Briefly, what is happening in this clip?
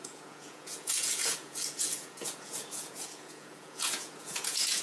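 Pastry brush spreading egg wash over raw puff pastry: short, irregular brushing strokes, some in quick runs of two or three, with pauses between.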